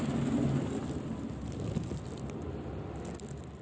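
A snowplow truck passing close by, its engine running and the lowered blade pushing through slush in a noisy rush. It is loudest at the start and fades away over the first two seconds, leaving a steady hiss.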